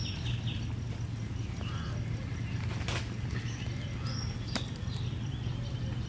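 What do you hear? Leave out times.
Birds chirping in short, high calls, one a quick run of about five notes, with a few sharp crackles from a wood fire burning in a metal fire basket, over a steady low hum.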